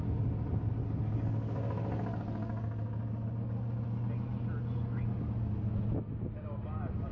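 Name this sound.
car engine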